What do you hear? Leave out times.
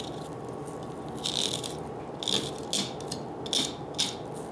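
Fillet knife slicing and scraping along a walleye's backbone and ribs on a plastic cutting board.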